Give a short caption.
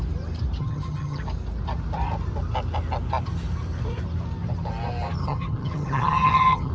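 Domestic geese honking in short, scattered calls.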